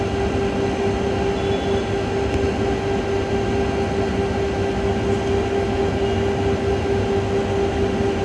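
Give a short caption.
A steady hum with one constant mid-pitched tone over a low, even hiss, unchanging throughout.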